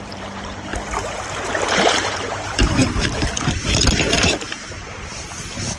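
Wind buffeting the microphone and small waves lapping at a stony lakeshore, with a louder rush of noise about four seconds in.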